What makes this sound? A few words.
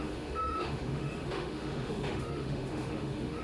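reversing alarm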